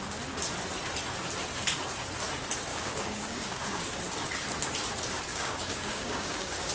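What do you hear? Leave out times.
Steady rain: an even hiss dotted with many small, sharp drop ticks.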